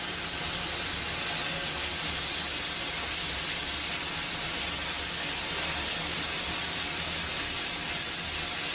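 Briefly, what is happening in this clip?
Steam locomotive No. 42 venting a jet of steam low at its front: a loud, steady hiss, with a steady low hum underneath.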